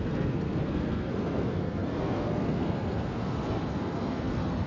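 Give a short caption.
Steady wash of ocean surf on a beach, with wind buffeting the microphone.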